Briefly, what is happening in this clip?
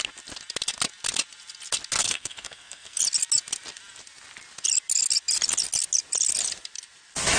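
Hand work on a van's rusted rear frame rail: irregular sharp metal clicks and clanks of tools and steel parts.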